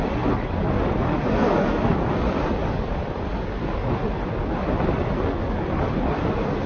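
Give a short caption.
Wind on the microphone of a handlebar-mounted action camera on a moving bicycle, over a steady rumble from the tyres and the road. The noise stays at an even level throughout.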